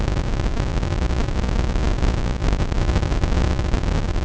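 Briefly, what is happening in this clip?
A steady electrical hum with a ladder of overtones.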